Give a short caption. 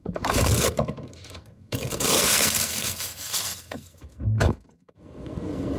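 Thin plastic carrier bag handled and rustled close to the microphone, in several loud crinkling bursts.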